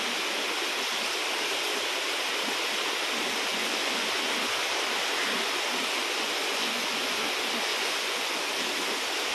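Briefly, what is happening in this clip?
Heavy rain falling steadily on the leaves of trees: an even hiss that does not let up.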